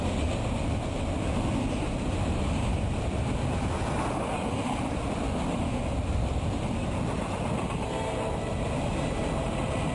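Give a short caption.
A train rolls past with a steady rolling noise.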